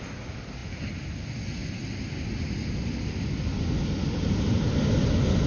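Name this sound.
ocean waves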